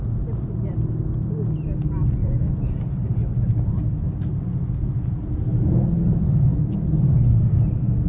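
Street ambience at a town intersection: the low engine rumble of traffic, swelling louder about five and a half seconds in, with faint voices.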